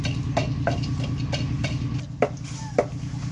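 A utensil knocking and scraping against a cooking pot while a soup is stirred, about three knocks a second, over a steady low hum.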